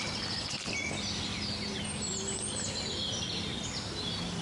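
Several small birds singing and calling, a scatter of short chirps and whistled notes, over a faint steady background hum, with a light click about a second in.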